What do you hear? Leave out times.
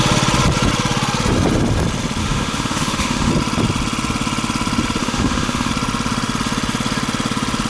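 Yamaha scooter engine idling steadily, now running right with its clogged air cleaner replaced.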